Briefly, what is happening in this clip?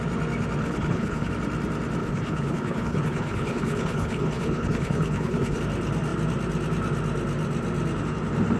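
Heavy diesel engine of an excavator running steadily under load as its bucket pushes a vibratory roller compactor up a dirt slope.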